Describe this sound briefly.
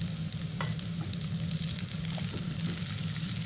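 Sliced onion frying in hot oil in a nonstick pan, sizzling steadily as a wooden spatula stirs it, with occasional light clicks.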